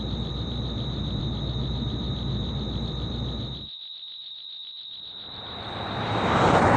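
Crickets trilling steadily over a low rumble, which drops out about three and a half seconds in. Near the end a whoosh swells up and peaks just before the end.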